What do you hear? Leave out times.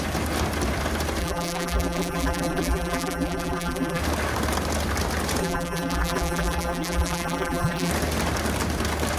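A fishing boat's engine runs steadily with a constant low hum, under a continuous rushing noise.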